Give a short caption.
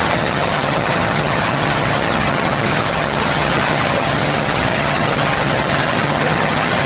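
Ocean surf breaking in a steady, continuous wash of noise.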